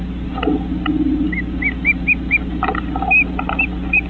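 A bird chirping: a run of short, evenly spaced arched notes, about three a second, starting about one and a half seconds in, with a few more near the end. Several soft ticks and taps fall among the notes.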